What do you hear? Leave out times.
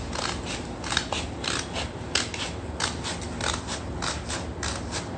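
Scissors cutting coloured chart paper into strips: a long run of repeated snips through the sheet.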